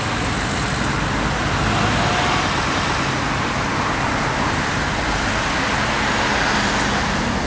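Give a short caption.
Road traffic: cars passing close by, a steady rush of tyres and engines that swells slightly as each one goes past.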